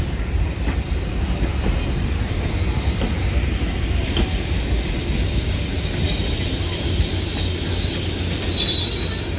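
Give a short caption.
Diesel train running, with a deep steady engine and rail rumble.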